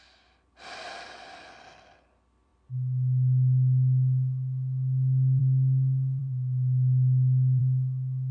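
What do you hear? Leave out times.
Speculative reconstruction of Ouranosaurus sounds. First comes heavy, raspy breathing, louder out-breaths alternating with softer in-breaths, about seven in all.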